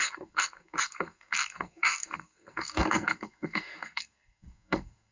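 Small hand ratchet clicking in short strokes as the 8 mm nut is backed off the hub of a 12-inch 12-volt electric fan, about two or three clicks a second. A louder cluster of clicks and knocks comes about three seconds in, and a few single clicks follow near the end.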